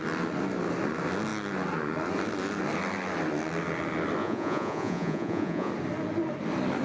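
Motocross bikes racing, their engines revving hard, the pitch rising and falling with each throttle change over the jumps.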